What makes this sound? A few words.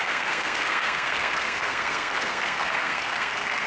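applause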